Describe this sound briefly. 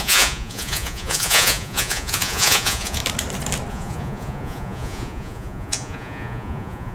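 A plastic trading-card pack wrapper crinkling and tearing as it is opened, with the cards handled and slid out.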